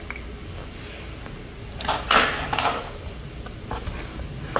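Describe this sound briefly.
Pencil scribbling back and forth on paper, shading in a drawing.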